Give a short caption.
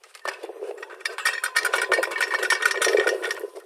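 Metal parts clinking and clattering in a run of quick knocks and clinks, some ringing briefly.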